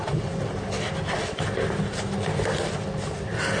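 Pages of a paper instruction booklet being turned and handled: faint rustling with a few light flicks of paper.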